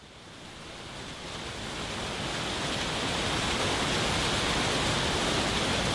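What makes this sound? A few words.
rain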